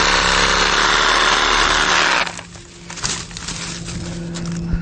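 A small power saw cutting woody growth, loud and steady for about three seconds, then running more quietly with a few sharp clicks.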